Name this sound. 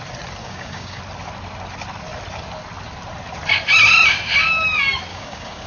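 rooster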